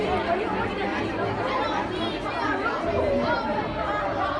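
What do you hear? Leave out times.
A crowd of schoolchildren chattering, many voices overlapping at once with no single voice standing out.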